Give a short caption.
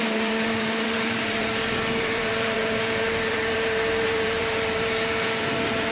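Hydraulic baler's power unit running steadily: an even machine hum with a constant whine over a hiss.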